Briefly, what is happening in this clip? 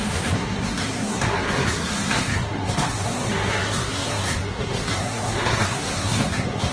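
Automatic coffee bag packing machine running: a steady motor hum with repeated mechanical clicking and hissing air, recurring in a regular cycle.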